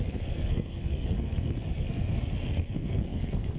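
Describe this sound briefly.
Nissan GT-R's twin-turbo V6 heard from inside the cabin on track, accelerating hard through the gears: the engine note climbs, drops at each upshift and climbs again, several times. Heavy road and tyre noise runs underneath.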